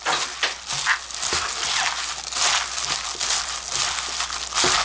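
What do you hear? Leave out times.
A disposable plastic glove crinkling as a hand tosses cut small green onions in red pepper seasoning in a glass bowl, with frequent small clicks.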